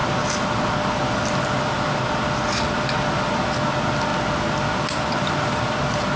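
Carving knife slicing into a wood blank in short, scattered cuts as a tail is thinned, with one sharp click about five seconds in, over a steady background hum.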